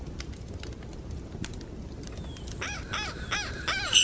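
A crow cawing four times in quick succession near the end, over the faint crackle of a wood fire.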